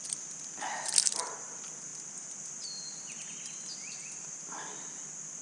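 Insects droning in a steady, high, even buzz, with a few short bird chirps in the middle. A brief louder noise about half a second in, and a smaller one near the end.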